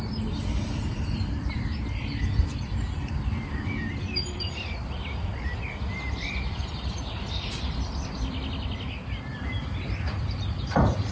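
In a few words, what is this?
wind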